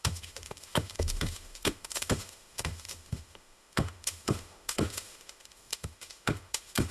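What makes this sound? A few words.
hatchet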